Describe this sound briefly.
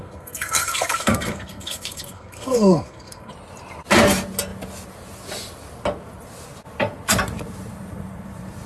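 A stainless steel pot knocking and clanking on a gas stove's grate.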